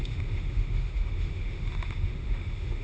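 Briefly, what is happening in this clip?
Airbus A319 cabin noise while rolling along the runway after landing: a steady low rumble from the wheels and airframe, with a steady engine hum and whine over it and a few faint ticks.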